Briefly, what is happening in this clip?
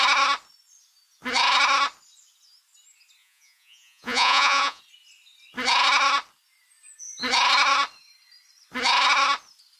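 Sheep bleating.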